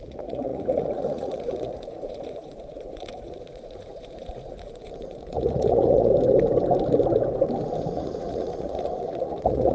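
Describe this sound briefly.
Muffled underwater rushing and bubbling of a scuba diver's regulator breathing and exhaled bubbles, heard through a camera's underwater housing.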